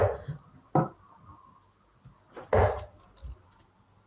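Three steel-tip darts thudding into a Target Pro Tour bristle dartboard. The first two land about a second apart and the third nearly two seconds later.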